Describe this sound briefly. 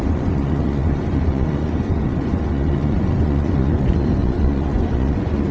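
Steady low drone of a car's engine and tyre noise heard from inside the moving car.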